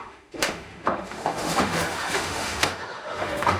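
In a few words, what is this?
footsteps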